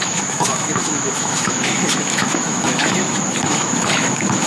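Footsteps of several basketball players in sneakers on an asphalt court, with irregular sharp knocks, such as the ball bouncing, several a second. The loudest knock comes a little before three and a half seconds in.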